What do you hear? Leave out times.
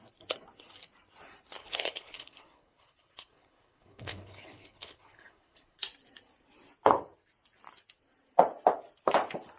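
Handling noise: scattered metallic clicks, taps and short rustles as an air hose, its coupling and a metal rod with a fitting are worked by gloved hands.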